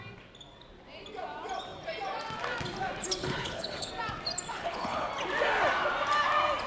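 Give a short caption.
Basketball dribbling and bouncing on a hardwood gym floor among players' and spectators' voices, all echoing in the hall.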